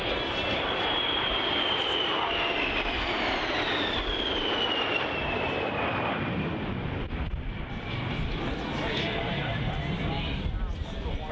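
A formation of four F/A-18F Super Hornets passing overhead, their twin F414 turbofans making a heavy, steady jet noise. A high whine slides down in pitch over several seconds as the jets go by.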